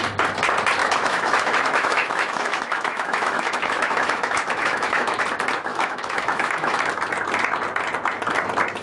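Audience applauding, a dense steady clapping that holds throughout.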